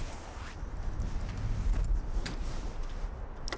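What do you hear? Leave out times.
Loud, irregular rustling and scraping of clothing rubbing against a body-worn camera's microphone, with bursts of low rumble as the wearer moves.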